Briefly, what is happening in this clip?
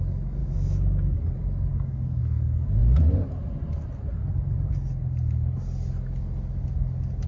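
Porsche 911's flat-six engine heard from inside the cabin, running at low speed in slow traffic as a steady low drone.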